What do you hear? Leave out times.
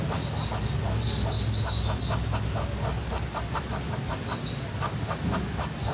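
Ballpoint pen scribbling on lined notebook paper.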